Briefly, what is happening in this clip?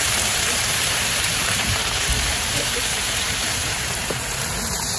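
Pork sizzling steadily as it fries on a hot griddle pan over a wood fire, with occasional light clicks of metal tongs turning the pieces.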